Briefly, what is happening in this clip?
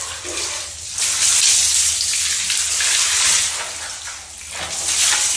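Running water pouring over a soapy small dog and splashing onto a tiled floor as its coat is rinsed.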